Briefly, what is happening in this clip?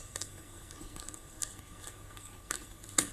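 Scattered light clicks and taps of a small Phillips screwdriver and screws as the two screws holding a Dell Latitude 7290's battery are backed out and set aside.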